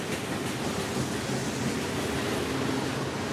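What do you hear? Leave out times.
Covered hopper cars of a freight train rolling past close by: a steady, loud rumble of steel wheels on rail with a running clickety-clack of wheels.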